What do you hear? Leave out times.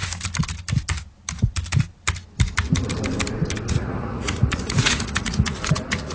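Rapid, irregular clicking of computer keyboard typing over a low, throbbing pulse.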